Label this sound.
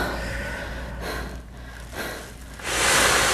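breathing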